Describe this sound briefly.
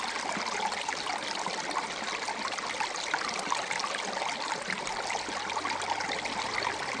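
Shallow creek trickling over rocks: a steady flow of water with many small splashes and gurgles.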